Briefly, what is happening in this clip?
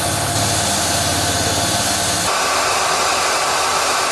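Electric pressure washer running, its motor hum under the hiss of the water jet rinsing soap off a car's paint.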